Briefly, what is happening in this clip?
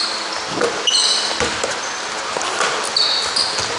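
Basketball bouncing on an indoor gym floor with irregular knocks throughout, mixed with short high squeaks of sneakers on the court.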